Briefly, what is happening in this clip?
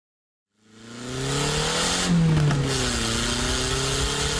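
A vehicle engine fades in from silence and accelerates through the gears. Its pitch climbs slowly.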